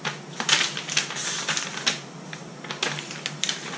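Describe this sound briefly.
Paper rustling and crackling as a manual booklet and loose sheets are leafed through and shuffled, in irregular short bursts, over a steady low hum.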